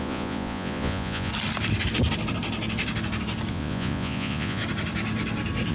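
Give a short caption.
An excited pet breathing fast and heavily close to the microphone, its "happy breathing".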